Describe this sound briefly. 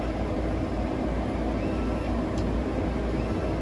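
The Twin Otter's two Pratt & Whitney Canada PT6A turboprop engines and propellers running at low taxi power, a steady drone heard from inside the small cabin.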